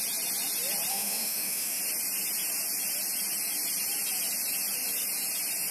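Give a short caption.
Compressed air hissing loudly and steadily from a train's brake pipe vented by an alarm-chain pull, which holds the brakes on; faint voices underneath.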